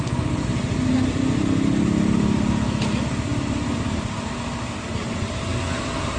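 Spa circulation pump running with a steady low hum and rumble, pushing water through the jacuzzi while the new electric heater warms it.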